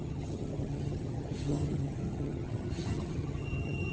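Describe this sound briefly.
Industrial tissue-paper rewinding machine running.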